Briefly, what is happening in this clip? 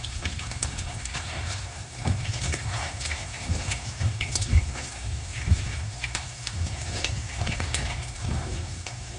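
Mullet fish cakes frying in oil in a pan.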